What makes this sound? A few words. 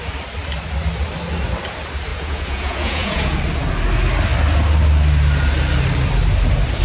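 street noise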